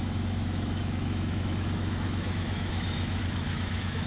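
Tuk-tuk (auto-rickshaw) engine running steadily at cruising speed, heard from inside the open cab, with road and wind noise.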